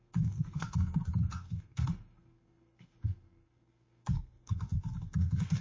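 Typing on a computer keyboard: a run of quick keystrokes, a pause with a few single taps, then more typing near the end.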